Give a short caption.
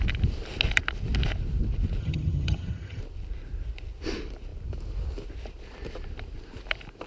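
Footsteps pushing through brush and undergrowth, with scattered snaps and rustles of twigs and a low, uneven rumble of wind and movement on the camera microphone.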